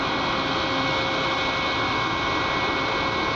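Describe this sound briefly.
Steady whine and rumble of running aircraft turbine engines on an airport apron, a constant noise with several high held tones.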